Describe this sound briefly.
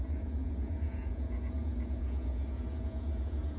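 Genesee & Wyoming freight train passing close by: covered hopper cars rolling along the rails with a heavy, steady low rumble.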